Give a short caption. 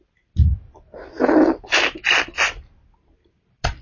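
Cracked shell of a boiled half-incubated chicken egg being picked off by hand: a dull knock.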